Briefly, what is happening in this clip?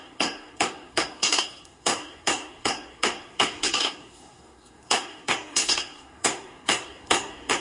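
Hand hammer striking red-hot coil-spring steel on an anvil, drawing it out into a square awl.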